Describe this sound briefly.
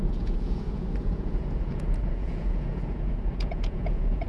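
Steady low rumble of a car's road and engine noise heard from inside the cabin while driving.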